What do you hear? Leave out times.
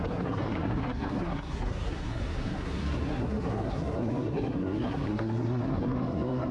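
Motorized watercraft engine running under way.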